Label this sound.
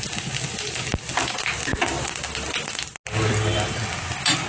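frying spices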